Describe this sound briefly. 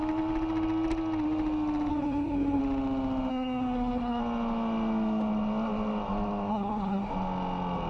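Honda CBR1000RR Fireblade superbike's inline-four engine idling.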